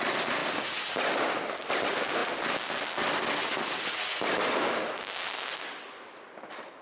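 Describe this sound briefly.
Zena Superblitz 500-gram multishot fireworks cake firing.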